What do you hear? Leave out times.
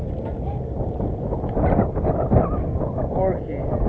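A boat's engine runs with a steady hum under a constant low rush, while indistinct voices and occasional knocks come from the deck.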